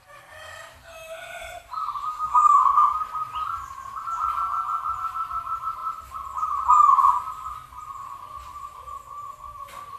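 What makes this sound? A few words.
zebra dove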